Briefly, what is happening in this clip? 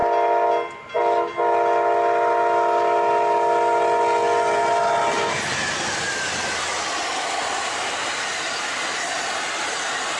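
Diesel passenger locomotive's multi-chime air horn sounding as double-deck Superliner passenger cars roll past.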